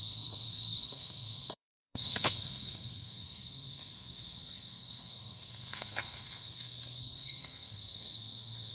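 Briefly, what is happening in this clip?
A chorus of insects in the trees buzzing steadily at a high pitch.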